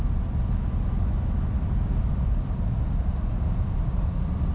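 Volkswagen Kombi's rear-mounted engine and road noise heard from inside the cab while driving at steady speed, a constant low rumble.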